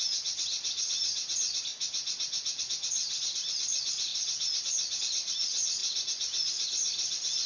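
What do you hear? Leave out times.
Steady high-pitched chirping.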